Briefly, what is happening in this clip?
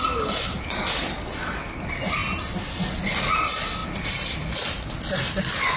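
Tibetan mastiffs barking: a few single barks.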